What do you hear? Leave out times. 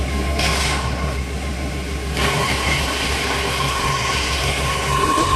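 Engines of a crawler-mounted drilling rig and its portable air compressor running steadily with a deep hum.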